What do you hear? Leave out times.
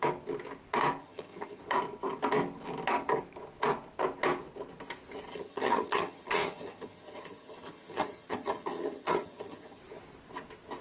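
Metal hand tool scraping and prying around the edge of a FASCO blower motor's sheet-metal cover plate to work it loose. The scrapes and clicks come irregularly, in clusters with short pauses between them.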